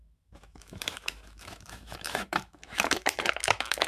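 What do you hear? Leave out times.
Small plastic clicks from handling an earbuds charging case.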